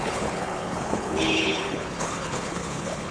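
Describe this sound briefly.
Outdoor road traffic noise with indistinct voices, growing steadily louder.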